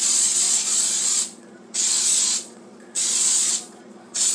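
Aerosol can of Baker's Joy flour baking spray hissing in bursts as it coats a baking pan: a long spray, two short ones, and another starting near the end.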